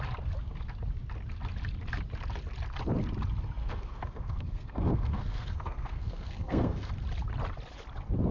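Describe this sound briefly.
Wind buffeting the microphone, with water sloshing against a kayak's hull in five separate swells.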